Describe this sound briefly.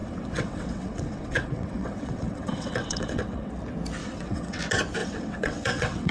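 Screwdriver turning screws out of the finned metal cylinder-head cover of a small portable air compressor: scattered, irregular light clicks and ticks of metal on metal.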